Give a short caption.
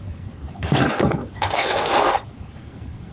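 Eating sounds: French fries being chewed, with irregular short crunches and rustles from the paper fries carton being handled.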